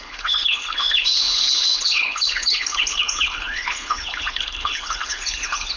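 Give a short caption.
Recording of birds chirping and trilling over a faint hiss.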